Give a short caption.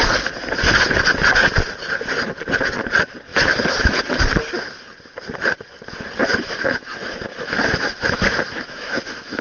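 Rubbing, scraping and knocking of an action camera strapped to a moving dog, jostled with each step.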